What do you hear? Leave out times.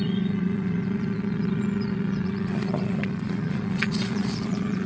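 A steady, low engine hum at a constant pitch, with birds chirping faintly now and then.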